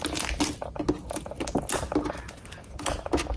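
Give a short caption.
Homemade glue-and-cornstarch slime being pressed, poked and stretched by hand, giving irregular sticky pops and crackles.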